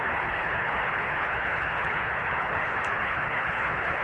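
Steady radio static hiss on the Apollo 11 air-to-ground voice link, with no voice getting through. It marks a communications dropout during the lunar module's descent engine burn, which the commentators suspect may be interference from the engine plume.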